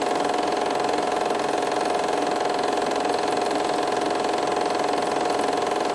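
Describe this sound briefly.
Steady mechanical whirr of a film projector running, unchanged through the film's scene cuts.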